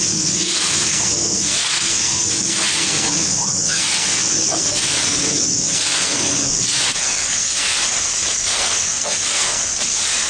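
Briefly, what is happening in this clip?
Soft grass broom sweeping bare dirt and dry leaves in quick repeated swishing strokes.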